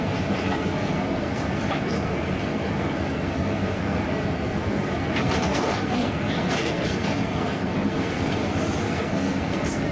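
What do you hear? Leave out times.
Steady rumbling hiss of a lit gas stove burner heating a pot.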